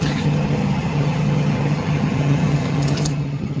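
Steady low rumble of a car's engine and road noise inside the moving cabin, with a few short clicks of the camera being handled near the end.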